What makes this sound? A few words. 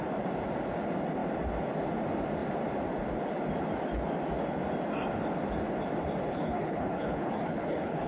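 ambient noise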